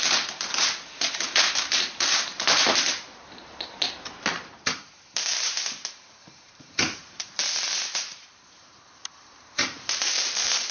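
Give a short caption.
Fireworks going off in a rapid, dense run of sharp cracks and bangs.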